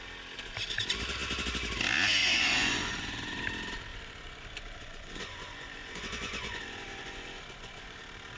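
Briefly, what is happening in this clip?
Dirt bike engine running and revving.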